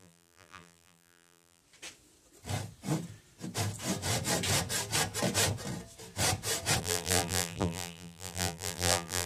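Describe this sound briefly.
Hand backsaw cutting through a wooden hoe-handle stub.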